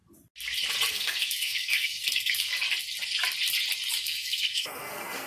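Hot desi ghee sizzling and bubbling in a kadai, a dense crackling hiss that starts suddenly about half a second in.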